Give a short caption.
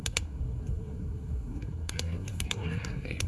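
Keypad buttons of a Baofeng UV-5R handheld radio clicking as they are pressed to scroll through its menu settings, some in quick runs and some singly, over a steady low background rumble.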